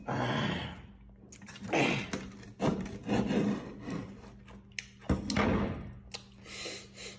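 A heavy cleaver cuts and scrapes through cooked meat on a wooden cutting board, in several rough strokes, with a sharp knock of the blade on the board a little past the middle. Chewing follows near the end.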